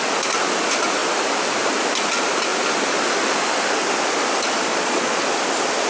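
Dry twigs and pine cones clicking and knocking against a small stainless-steel folding wood stove as they are set into it: a few sharp ticks, mostly in the first half, over a steady hiss.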